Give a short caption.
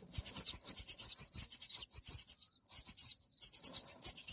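Common myna nestlings begging.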